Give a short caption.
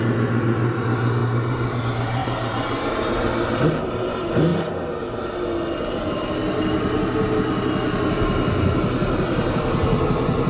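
Pickup truck engine idling steadily.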